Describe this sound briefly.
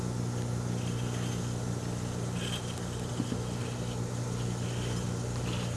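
Steady low mechanical hum.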